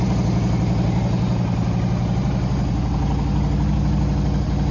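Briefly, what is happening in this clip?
Harley-Davidson Road King's 1584cc V-twin idling through Vance & Hines fishtail exhausts, a steady loping rumble.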